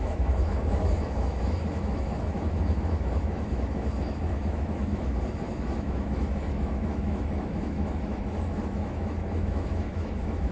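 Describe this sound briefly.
A Vande Bharat Express electric train set running along the track, heard from inside the driver's cab: a steady deep rumble with no breaks.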